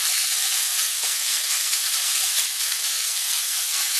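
Ground turkey sizzling steadily in a hot nonstick skillet, browning and giving off steam.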